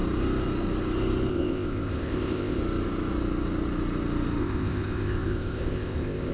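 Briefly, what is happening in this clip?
Yamaha Grizzly ATV engine running steadily as the quad rides along a dirt trail.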